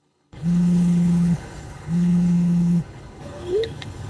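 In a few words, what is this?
buzz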